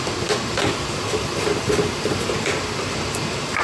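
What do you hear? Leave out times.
Scattered light clicks and knocks of plastic being handled.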